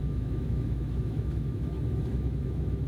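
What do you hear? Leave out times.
Steady low rumble of cabin noise inside an Embraer 190 airliner on its descent, from its CF34 turbofan engines and the airflow over the fuselage, with a thin steady high tone above it.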